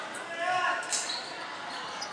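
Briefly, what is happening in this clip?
A basketball bouncing on an outdoor court, a few separate thuds, under the background chatter of a crowd of spectators.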